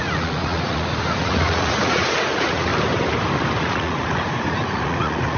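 Ocean surf washing over shallow water, a steady rush, with wind buffeting the microphone.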